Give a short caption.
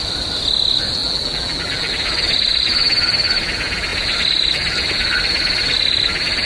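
Night chorus of frogs and insects.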